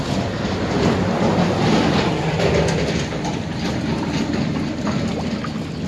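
Water splashing and churning as many large fish thrash in a net being gathered in by hand in shallow pond water, a continuous noisy wash with scattered sharper splashes.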